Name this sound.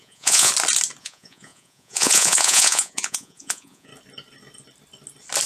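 plastic wrapper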